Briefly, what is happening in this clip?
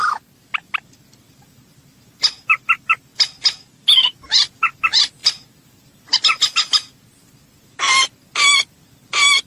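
Common moorhen calls.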